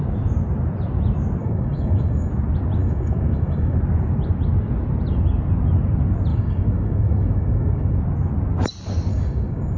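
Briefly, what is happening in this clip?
Birds chirping over a steady low background noise.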